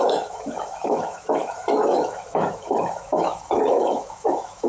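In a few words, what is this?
stirring spatula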